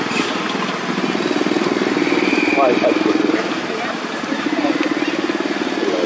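A small engine running steadily, with brief faint voices about one and a half to two and a half seconds in.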